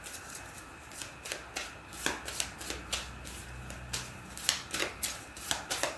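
A deck of cards being shuffled by hand: faint, uneven flicks and taps of the cards, two or three a second, coming faster in the second half.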